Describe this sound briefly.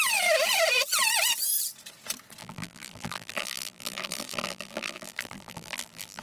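Sped-up time-lapse audio of tile and niche work.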